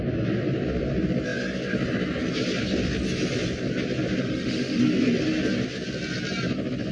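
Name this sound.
helicopter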